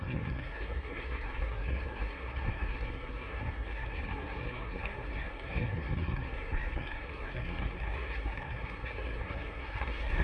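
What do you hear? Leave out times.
Wind buffeting the microphone of a handlebar-mounted camera on a moving road bike, over a steady rush of tyre and road noise.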